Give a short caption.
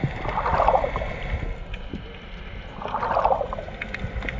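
Underwater sound picked up by a camera below the surface.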